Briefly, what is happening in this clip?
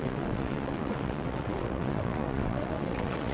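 Small sea waves washing in and breaking on a sandy shore, heard close at the waterline, with wind rumbling on the microphone.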